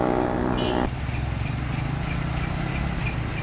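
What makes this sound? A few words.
truck engine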